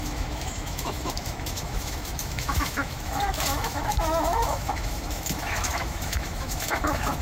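Backyard hens clucking quietly, with a few short calls and a longer wavering call about halfway through.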